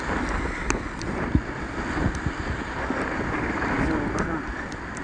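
Wind buffeting the microphone of a bicycle-mounted camera while riding, over the hiss of tyres on a wet road, with a few sharp ticks.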